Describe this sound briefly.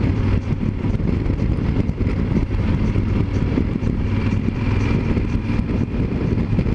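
Yamaha Super Ténéré 1200's parallel-twin engine running steadily at cruising speed, with wind rushing over the microphone.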